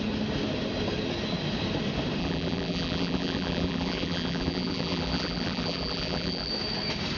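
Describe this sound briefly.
Freight train running noise heard from aboard a moving freight car: a steady rumble and rattle of the car on the rails.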